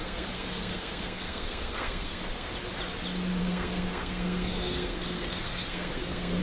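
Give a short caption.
Forest ambience through a trail camera's microphone: steady hiss, with a small songbird repeating short, high trills throughout and a low buzz that swells and fades.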